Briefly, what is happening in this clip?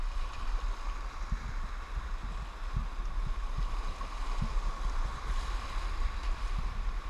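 Whitewater rapids rushing steadily around a kayak running them, heard close to the water, with a steady low rumble and a few dull knocks.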